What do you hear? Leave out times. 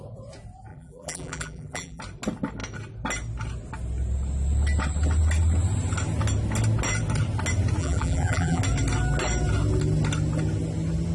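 Metal parts of a Canon air rifle (brass barrel and tube) clinking and knocking against each other as they are handled and fitted together by hand, in a run of irregular clicks.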